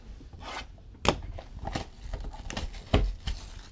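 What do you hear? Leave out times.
Plastic wrapping and card packs being torn open and crinkled by hand as a box of basketball trading cards is opened, with scattered sharp clicks and crackles.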